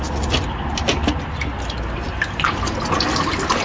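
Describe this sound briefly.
Engine coolant dripping and trickling as the thermostat housing pipes are worked loose.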